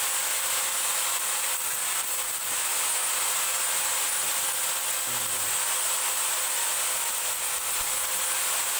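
Stick arc welding on steel square tubing: a steady sizzling hiss from the arc, dipping slightly a couple of times.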